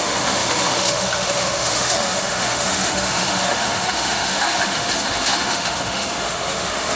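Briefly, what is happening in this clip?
Tractor engine running steadily under load while driving a rotary ridger whose rotating tines churn the soil into ridges, with a faint whine that slowly dips and rises in pitch.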